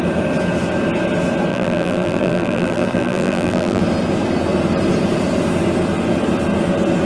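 Harbour tug's engines running under way with a steady drone, heard from inside the wheelhouse, as the tug holds position alongside a ship's bow to make fast.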